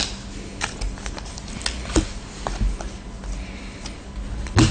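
Trading cards handled and flipped through by hand: scattered light clicks and snaps of card edges against one another, with one sharper snap near the end.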